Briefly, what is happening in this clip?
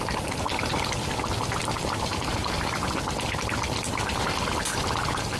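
Curry sauce simmering in an uncovered cast iron pot, a steady run of small irregular bubbling pops.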